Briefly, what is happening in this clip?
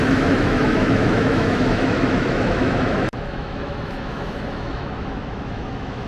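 Mexico City Metro Line 9 train, a rubber-tyred train, running at a station platform: a steady rumble with a few held tones that grows louder.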